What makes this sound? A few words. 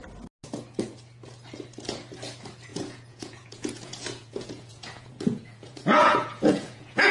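puppy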